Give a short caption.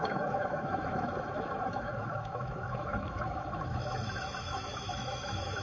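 Scuba diver breathing through an open-circuit regulator underwater.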